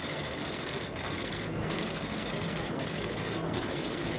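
Steady rumble and hiss of vehicle engines running, with no clear single event standing out.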